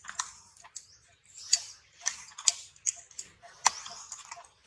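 Irregular sharp clicks and crackles, about a dozen in five seconds, with near silence between them.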